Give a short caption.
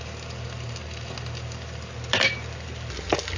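Green onions, seafood and batter for a Korean seafood pancake sizzling steadily in a frying pan.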